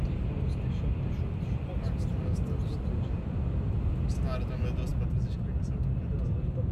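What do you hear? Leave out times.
Steady low rumble and hiss inside the passenger cabin of a Shinkansen bullet train running at about 240 km/h.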